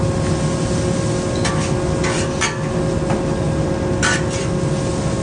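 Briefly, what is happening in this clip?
Hokkien mee noodles stir-frying in a large wok: a metal ladle scrapes and clinks against the wok with scattered sharp clicks, over steady sizzling and a constant background hum.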